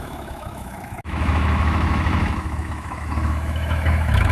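Tractor diesel engine running steadily. A brief break about a second in, after which it is louder.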